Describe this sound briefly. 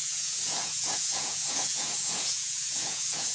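Gravity-feed air spray gun hissing as it sprays a coat of epoxy primer.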